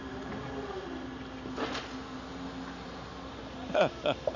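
Caterpillar excavator's diesel engine running steadily, then a quick series of four loud metal clanks about four seconds in.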